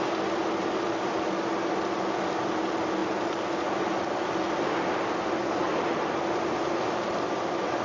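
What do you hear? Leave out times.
Radial-axial ring rolling mill running as it rolls a red-hot steel ring: a loud, steady machine noise with a constant hum, no hammer blows.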